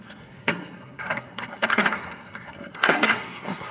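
Aluminium boarding ladder on a boat's stern being pulled down by hand: a series of sharp metallic clanks and clicks as it slides and knocks, with a cluster of knocks about three seconds in.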